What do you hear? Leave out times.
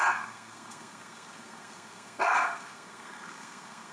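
A dog barking.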